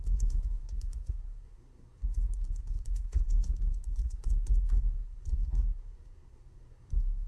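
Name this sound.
keyboard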